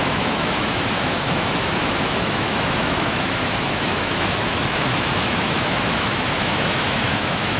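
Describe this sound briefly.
Steady rushing of a large waterfall on the Genesee River, heard from the top of the falls.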